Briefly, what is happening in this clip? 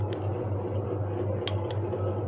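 A steady low electrical hum.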